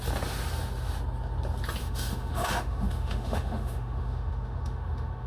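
A cardboard box being handled and shifted, giving a few short knocks and rustles, the loudest about two and a half seconds in, over a steady low hum.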